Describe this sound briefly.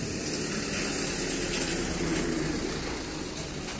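A motor engine running nearby.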